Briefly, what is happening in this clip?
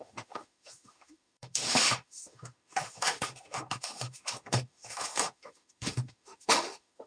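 Plastic-wrapped trading-card packs and their box being handled and torn open by hand: irregular crinkling and tearing of the wrappers.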